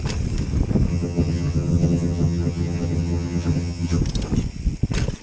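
Wind buffeting the action camera's microphone as a mountain bike rolls fast down a dirt trail, with tyre noise and scattered clicks and rattles from the bike. The rumble dips briefly near the end.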